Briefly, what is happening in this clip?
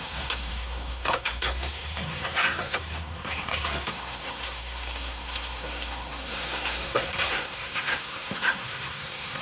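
Homemade concrete 3D printer running as it extrudes a layer.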